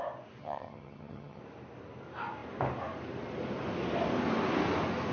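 A wooden bench frame knocked down onto a plywood board, a single sharp wooden knock nearly three seconds in. After it a broad rushing noise swells to become the loudest sound.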